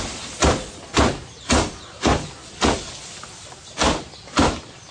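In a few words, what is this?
knocks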